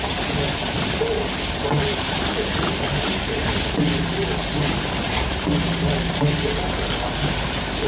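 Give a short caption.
Onions and meat sizzling in a wok while a spatula stirs them.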